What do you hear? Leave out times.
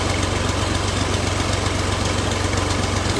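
New Holland Ghazi 65 HP tractor's diesel engine running steadily at a constant speed, driving a tube well pump through its PTO shaft.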